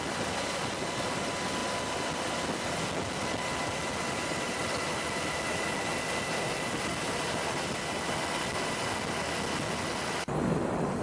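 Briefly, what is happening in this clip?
Steady helicopter turbine and rotor noise heard from aboard a helicopter in flight, with a faint steady whine.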